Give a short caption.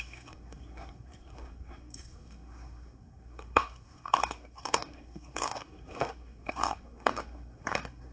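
Crunchy bites and chewing of dry clay chunks eaten for ASMR.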